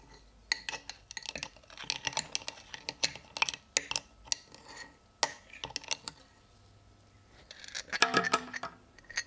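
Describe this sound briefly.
Old coins being cleaned in a white cleaning solution: scattered clicks and scrapes as a glass rod stirs them in a jar.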